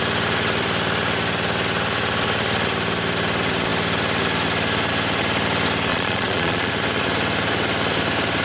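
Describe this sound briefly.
Tecumseh HSSK40 Snow King four-stroke single-cylinder snowblower engine, pull-started on its freshly rebuilt carburetor.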